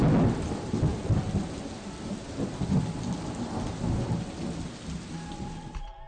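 Rain and rolling thunder, loudest at the start and slowly fading, cut off abruptly about six seconds in.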